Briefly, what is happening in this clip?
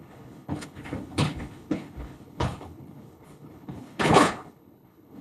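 Kitchen cupboard doors and containers knocking and clattering as things are fetched: about six separate knocks.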